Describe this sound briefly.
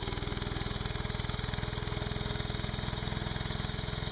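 Ditch Witch SK300 mini skid steer's engine running steadily, close by.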